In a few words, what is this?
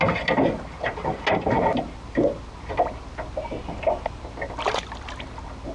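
boat hull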